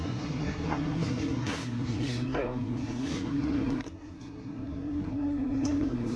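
Steady machine hum with a constant low tone, dipping briefly about three and a half seconds in before building back up, with a few faint clicks over it.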